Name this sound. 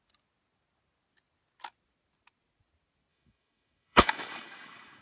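shotgun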